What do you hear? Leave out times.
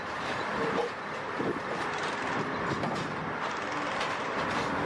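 Track-laying machine running steadily and loudly, with frequent short metallic clanks and knocks mixed in.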